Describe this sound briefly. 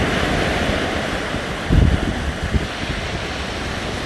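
Surf washing onto the beach.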